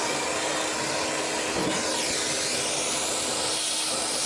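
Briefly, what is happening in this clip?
A vacuum cleaner with a narrow crevice tool runs steadily with a constant hum and rush of air, sucking dust out of the inside of a desktop computer case.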